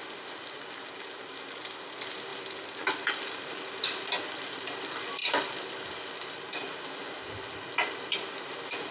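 Green chillies, mustard seeds and curry leaves sizzling in hot oil in a steel pan, stirred with a steel spoon that clinks against the pan several times.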